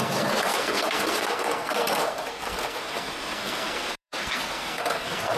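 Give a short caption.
Skateboard wheels rolling over rough concrete with repeated clacks and knocks of the board, including the board coming off underfoot and rolling away empty.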